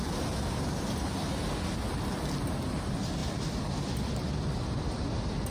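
Steady city street ambience: an even, low rumble and hiss with no distinct events.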